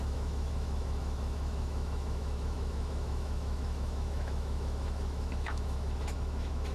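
Heavy diesel truck engine idling steadily with a deep low drone, with a few short metallic clicks over it.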